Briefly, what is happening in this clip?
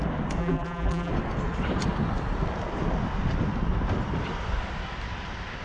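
Wind buffeting the microphone of a camera worn while cycling, with road rumble and scattered sharp clicks and knocks.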